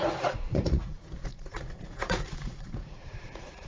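Shrink wrap being cut and peeled off a cardboard trading-card box: soft plastic handling noise with two sharp clicks, one under a second in and one just past two seconds.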